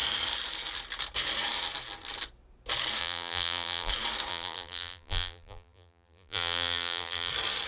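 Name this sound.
blender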